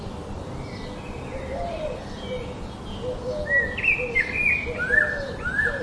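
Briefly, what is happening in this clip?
Birds chirping and calling over a steady background hiss.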